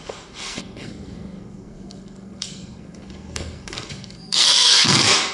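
Cordless impact driver driving a screw into OSB particle board, one loud burst of about a second near the end. A few faint clicks come before it.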